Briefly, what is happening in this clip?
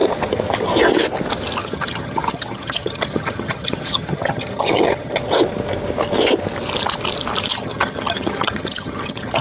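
Close-miked eating: chewing and biting through mouthfuls of a rice bowl topped with braised eggplant and chilli-fried egg. Frequent small clicks run throughout.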